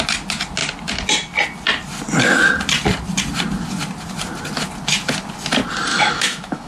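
Irregular small clicks and rattles of an RC car's shock absorber and suspension parts being handled as the shock is unscrewed from its mount.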